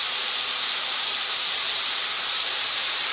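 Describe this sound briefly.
Electric mitre saw spinning up with a rising whine.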